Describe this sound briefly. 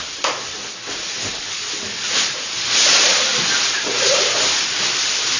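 Crumpled aluminium foil being handled.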